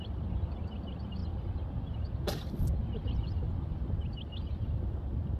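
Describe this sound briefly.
Wind rumbling on the microphone at a riverbank, with small birds chirping here and there.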